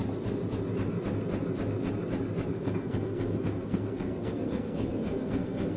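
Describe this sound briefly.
Say-Mak air power hammer striking a round punch into a hot steel hammer blank, punching the eye, in runs of rapid, evenly spaced blows broken by short pauses.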